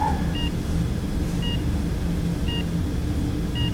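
Bedside hospital patient monitor beeping faintly, one short high beep about every second, over a low steady room hum.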